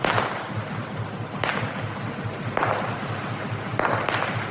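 Firecrackers bursting: about five sharp bangs at irregular intervals, with a low hiss between them.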